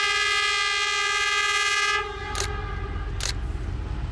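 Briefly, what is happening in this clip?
A DF11 diesel-electric locomotive hauling a passenger train approaches and passes.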